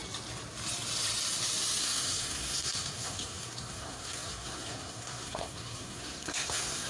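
Chicken pieces sizzling in hot oil in a stainless steel frying pan, with a few clinks and scrapes of a metal spatula against the pan: a sharp one at the very start and another near the end.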